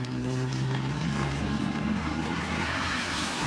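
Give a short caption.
A car engine running steadily as it passes, its note sinking slightly.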